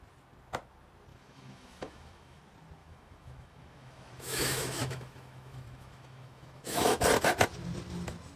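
A cordless drill-driver driving screws to fix concealed cabinet hinges: two short bursts a couple of seconds apart, the second one stuttering in several quick pulses. A few light clicks of handling come before.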